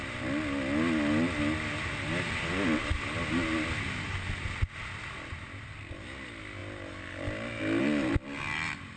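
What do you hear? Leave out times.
Dirt bike engine revving hard and easing off in repeated surges as it accelerates out of turns along a motocross track, heard from the rider's helmet. Occasional sharp knocks and clatter.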